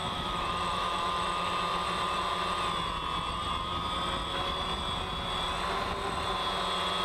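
DJI Phantom quadcopter's four electric motors and propellers in flight, heard from the GoPro mounted on the drone: a steady multi-tone whine that wavers slightly in pitch, over a low rumble.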